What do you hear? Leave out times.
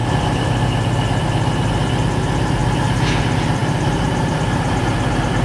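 Diesel passenger train idling at a station platform.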